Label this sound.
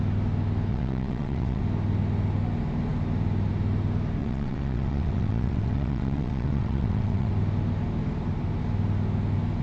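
motor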